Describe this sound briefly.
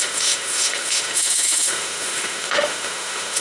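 Wooden spoon stirring cold rice into a simmering sauce of milk, chicken stock and tomato sauce in a frying pan, with sizzling and many knocks and scrapes of the spoon against the pan.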